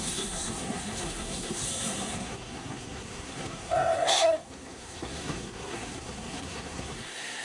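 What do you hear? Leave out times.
Steam rack locomotive: steady working noise in the cab beside the open firebox.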